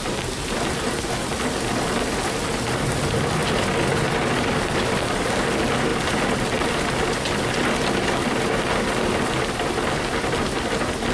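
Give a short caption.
Steady rain falling, as an even hiss.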